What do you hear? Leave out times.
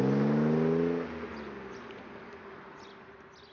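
A car engine revving, its pitch rising as the car pulls away.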